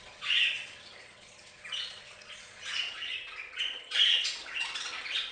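Budgerigars chirping and squawking in a string of short, high calls about a second apart, over water running from a small bird-bath fountain.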